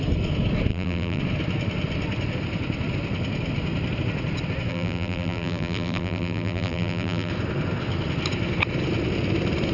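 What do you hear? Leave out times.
Go-kart engines running at idle, a steady low drone, with a few sharp knocks.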